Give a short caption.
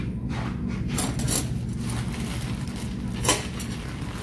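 Scattered knocks and clinks of kitchen handling, like utensils and dishes being set down, over a steady low hum.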